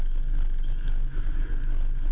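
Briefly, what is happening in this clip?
Ford F-150 pickup driving along a snow-covered road, picked up by a camera mounted on the truck: a steady low rumble of engine and tyres on the snow.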